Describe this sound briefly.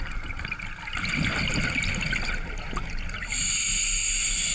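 A scuba diver breathing through an open-circuit regulator underwater.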